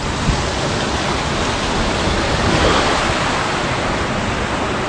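Steady rushing noise of wind and water at the lake edge, swelling a little about three seconds in.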